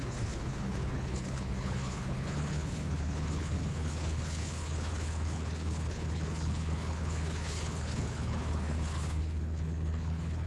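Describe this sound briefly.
Outboard motor of a Zodiac inflatable boat running at speed, a steady low drone, with wind rushing over the microphone.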